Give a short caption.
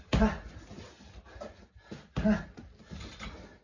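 Gloved punches from 6 oz MMA gloves landing on a 45 lb Combat Sports double-end heavy bag.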